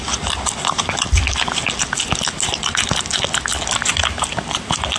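A dog eating chicken porridge from a bowl: fast, irregular wet chewing, smacking and lapping clicks, with a few soft knocks.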